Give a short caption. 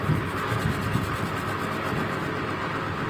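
Steady background rumble and hiss.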